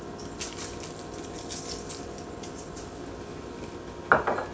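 Salt and pepper sprinkled by hand onto diced turnip and Brussels sprouts in a steel mixing bowl: a faint light pattering of grains over a low steady room hum. A brief louder sound comes near the end.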